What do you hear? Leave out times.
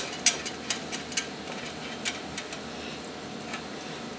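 Small, irregular clicks and taps of metal hardware as a fixed wall laser is fitted to its mounting holes and its screws are started, over a steady room hum.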